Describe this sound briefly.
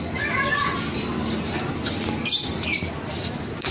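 Irregular sharp clicks and knocks of an audio processor's circuit board and metal case being handled.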